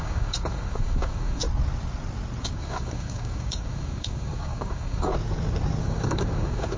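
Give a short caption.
Steady low rumble with a handful of sharp clicks and ticks from small hand tools being handled.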